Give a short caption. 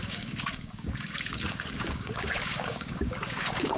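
Wading through shallow water: irregular sloshing and splashing of legs moving through the water, with small clicks and a steady low rumble underneath.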